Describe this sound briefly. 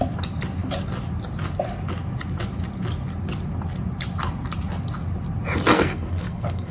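Close-miked chewing and biting of mapo tofu with rice, with scattered small clicks and a few sharper ones, over a steady low hum.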